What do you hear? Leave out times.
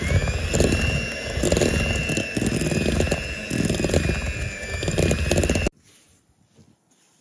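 Flour being sifted through a metal sieve into a bowl, with light taps and rustling.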